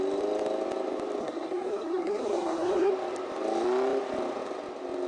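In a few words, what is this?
car engine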